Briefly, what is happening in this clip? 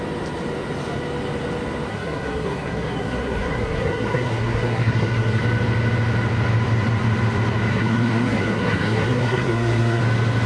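A train passing at close range.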